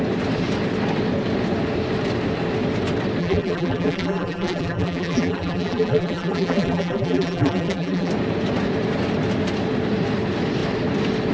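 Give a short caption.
ALCO diesel-electric locomotive under way, heard from inside its cab: the engine running with a steady hum over the rumble of the wheels on the rails, unchanging throughout.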